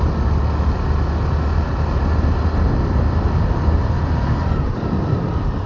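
Motorcycle cruising at a steady speed, its engine running under a steady low rumble of wind noise on the microphone.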